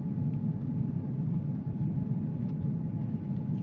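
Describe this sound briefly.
Steady cabin roar inside a four-engine Airbus A340 airliner on landing approach with flaps extended: engine and airflow noise, with a faint steady whine running through it.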